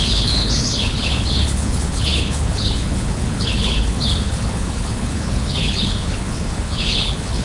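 Birds chirping in short, high calls, repeated about once a second, over a steady low background rumble.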